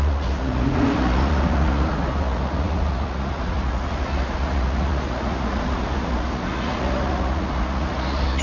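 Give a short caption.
Steady road traffic noise with a low wind rumble on the microphone, heard while cycling along a road.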